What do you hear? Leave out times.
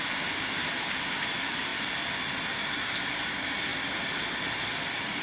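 Jar-conveyor machinery of a fruit-canning line running with a steady mechanical noise.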